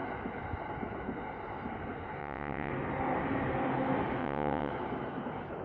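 A JR Tokaido Line local electric train running past on the tracks, its rolling noise swelling in the middle and dropping away near the end as the last cars clear the crossing. A level-crossing warning bell rings along with it.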